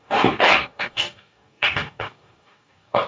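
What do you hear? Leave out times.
Homemade spinning tops clashing in a paper floor arena: a string of sharp clacks and knocks in short clusters.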